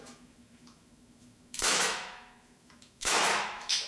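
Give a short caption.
Shots from a CO2-powered T4E Glock 17 Gen5 .43 calibre pistol firing aluminium balls: sharp cracks, each with a short ringing tail.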